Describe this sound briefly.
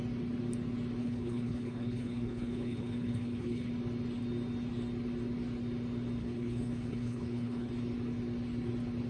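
A steady machine hum with a constant low tone that does not change.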